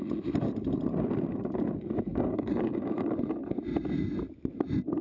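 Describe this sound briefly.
Irregular sharp pops of paintball shots over a steady low rushing noise during a paintball game.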